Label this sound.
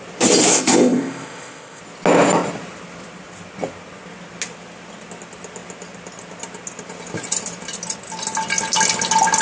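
dripping water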